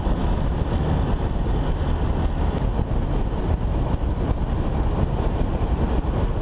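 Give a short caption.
Single-cylinder dual-sport motorcycle running under way on a dirt road, engine drone mixed with heavy wind and road rumble.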